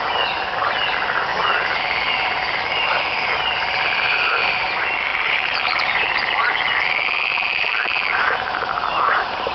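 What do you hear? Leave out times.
Chorus of many frogs croaking, their pulsed calls overlapping without a break.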